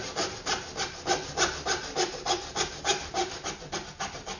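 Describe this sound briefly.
Hand saw cutting through a wooden hatchet handle in quick, even back-and-forth strokes.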